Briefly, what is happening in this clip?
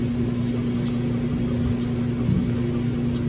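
A steady low hum that never changes in level.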